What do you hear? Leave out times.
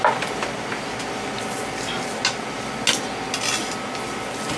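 Kitchen knife and fish handled on a wooden cutting board: about five sharp knocks and clicks.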